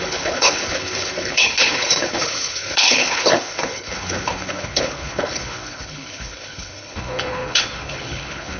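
Tomato puree sizzling in hot oil in a pressure cooker while a metal ladle stirs it, the ladle scraping and clacking against the pot several times.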